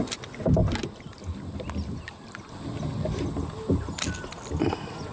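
A hooked fish splashing at the water's surface beside a small boat, with a louder splash about half a second in, plus scattered sharp clicks and knocks.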